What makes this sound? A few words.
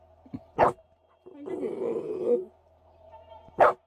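dog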